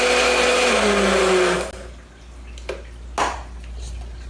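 Personal blender motor running steadily as it blends a chocolate milkshake, its pitch falling as it slows and stopping about two seconds in. A couple of short knocks follow.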